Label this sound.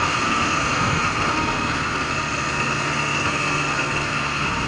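motorcycle engine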